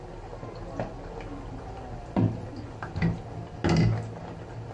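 Kitchen handling noises: a few short knocks as things are set down on the counter, the loudest about four seconds in, over a faint steady hiss.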